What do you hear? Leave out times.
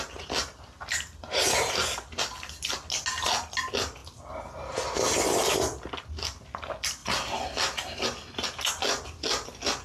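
Close-miked eating sounds.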